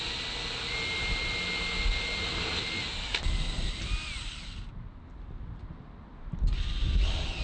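DeWalt cordless drill running steadily with a high whine, boring small crack-stop holes through fibreglass hull where the cut lines end. The drill pauses about four and a half seconds in, then runs again near the end with a heavier low rumble.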